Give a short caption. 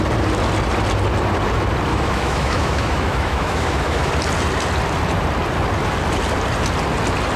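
Small waves washing on a pebble beach.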